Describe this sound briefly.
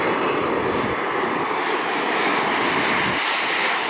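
Jet engines of a twin-engine wide-body airliner on final approach with its landing gear down, drawing near and passing low overhead. A steady rush grows brighter and fuller as it closes in, with a thin high whine running over it.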